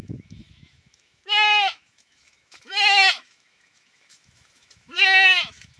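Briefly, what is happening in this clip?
Goats bleating.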